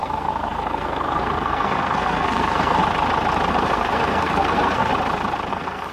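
Safari 4x4 driving along a dirt track: steady engine and tyre noise that fades out near the end.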